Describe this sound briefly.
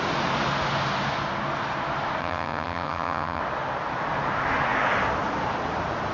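Motorway traffic: lorries and cars passing at speed.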